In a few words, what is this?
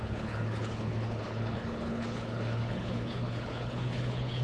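aircraft tug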